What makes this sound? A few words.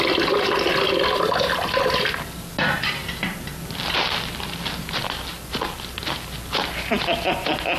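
pouring water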